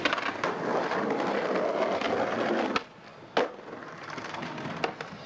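Skateboard wheels rolling over concrete pavement, a steady rumbling hiss that cuts off suddenly about three seconds in. It is followed by a few sharp, separate clacks of the board.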